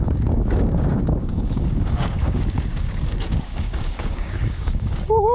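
Wind buffeting an action camera's microphone over the rumble and rattle of a mountain bike's tyres and frame running fast over a rough dirt trail, with many small knocks. A short rising pitched sound cuts in near the end.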